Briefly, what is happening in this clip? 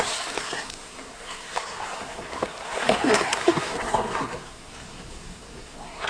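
Water splashing in several bursts as a hooked bass thrashes at the surface and is reeled in beside a kayak.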